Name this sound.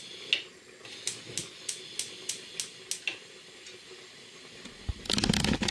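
frying food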